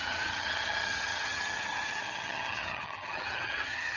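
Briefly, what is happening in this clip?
Reciprocating saw running under load as it cuts through spruce branches: a steady motor whine whose pitch wavers with the cut.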